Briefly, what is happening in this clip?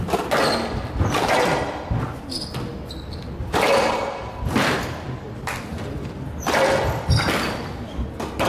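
Squash rally.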